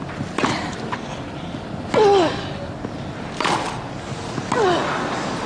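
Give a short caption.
Tennis rally.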